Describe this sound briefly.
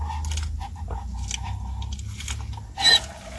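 Soda sipped through a straw from a fast-food fountain cup, with crackly clicks from the plastic lid and ice.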